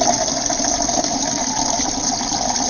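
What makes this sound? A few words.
water tap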